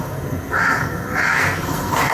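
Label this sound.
crow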